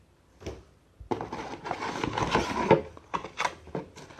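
Hands rummaging in a cardboard camera box, rustling the packing paper and handling the contents, with several sharp knocks of cardboard near the end. A single tap comes before the rustling starts, about a second in.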